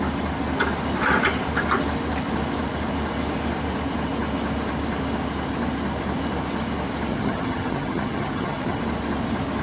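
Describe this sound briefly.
Heavy diesel engine of a log-loading excavator running steadily.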